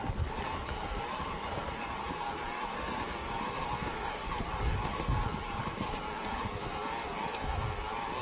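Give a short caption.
Mountain bike climbing a rocky singletrack, its tyres crunching over loose stones and dirt, with irregular low knocks from the bumpy ground.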